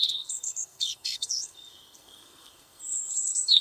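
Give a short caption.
Songbirds singing: a string of high, varied phrases of chirps and trills with short pauses between them, some of them quick runs of repeated notes.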